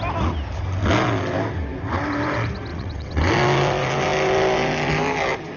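A car engine running and revving, with several short sliding tones over it. The engine is loudest and steadiest from about halfway through, then cuts off near the end.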